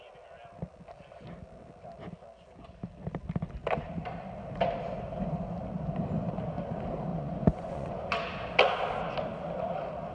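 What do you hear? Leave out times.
Skateboard wheels rolling on smooth concrete, broken by sharp clacks of the board's tail popping and the board landing.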